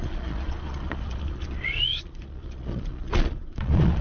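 A camper van's cab door being handled and shut, with a short rising squeak about halfway and two thumps near the end, the second the loudest, over a steady low vehicle rumble.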